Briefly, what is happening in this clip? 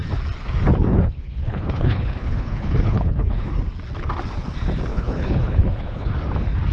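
Mountain bike descending a dirt trail at speed: tyres rolling and crunching over dirt and stones, with the bike knocking and rattling over bumps, mixed with wind buffeting the camera's microphone.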